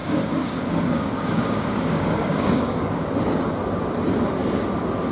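Freight train hauled by electric locomotives rolling past, a steady rumble of wheels on the rails that steps up a little under half a second in.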